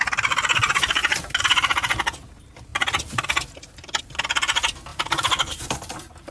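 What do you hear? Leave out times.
Raccoon giving harsh, rasping calls. First comes a quick run of short calls.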